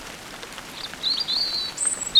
Dartington, Devon, UK - soundcamp2015dartington blackbird and robin at hall in dark